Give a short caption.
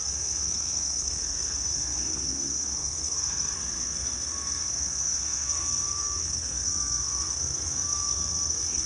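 Steady, high-pitched chorus of insects, one continuous unbroken drone, over a low rumble.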